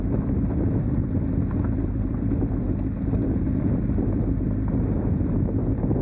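Motorcycle engine running steadily at low revs while riding down a gravel track, with wind noise on the microphone.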